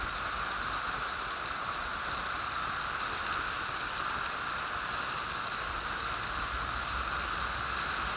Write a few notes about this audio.
kleiner stadtteich mit enten und wasserfontäne im wind, morgens, soundmap nrw - social ambiences/ in & outdoor nearfield recordings